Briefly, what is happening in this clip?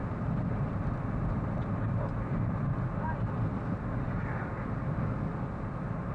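Steady low rumble of road and engine noise inside the cab of an ambulance-conversion RV cruising on a highway.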